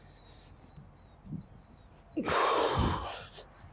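A man's hard, noisy exhale of about a second, starting about two and a half seconds in, as he heaves a heavy rolled flatbed tarp up to his shoulders, after quieter handling of the tarp.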